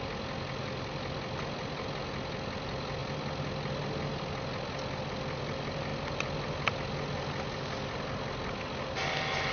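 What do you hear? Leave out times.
An engine idling steadily.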